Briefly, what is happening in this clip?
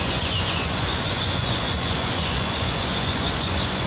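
Steady high-pitched drone of insects, crickets or cicadas, with a few short faint chirps scattered through it.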